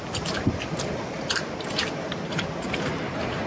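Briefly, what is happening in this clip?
Footsteps crunching in fresh snow at a walking pace, with short crisp crunches over a steady background hiss.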